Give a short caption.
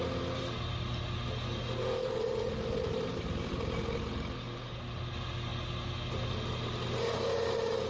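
Power tool motor running steadily.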